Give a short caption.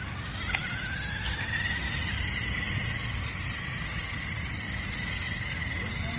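Small autonomous RC truck driving on pavement.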